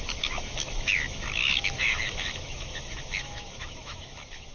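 Waterfowl calling from the pond: many short, irregular calls over a steady low rumble.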